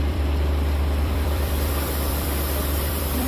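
Self-propelled boom sprayer's engine running steadily as the machine moves slowly along the field, with a steady low hum. A high hiss joins about halfway through.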